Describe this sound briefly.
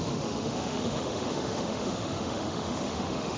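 Fendt Ideal 7 combine harvester working, threshing winter wheat.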